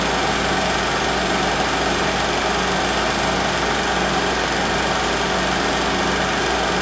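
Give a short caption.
16 mm film projector running: a steady mechanical whir and clatter that does not change.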